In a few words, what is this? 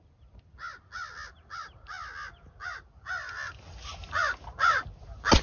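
crow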